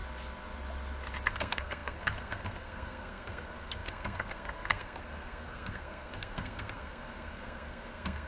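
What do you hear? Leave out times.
Computer keyboard keys being typed in short irregular runs of clicks, over a faint steady low hum.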